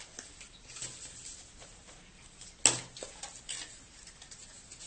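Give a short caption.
Cardstock being handled and pressed into shape on a tabletop: scattered paper rustles and light taps.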